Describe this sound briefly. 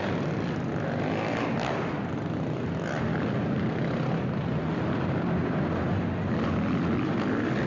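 Several racing quad (ATV) engines revving hard together, their pitch repeatedly rising and falling with the throttle as they race over the dirt jumps; loud and continuous.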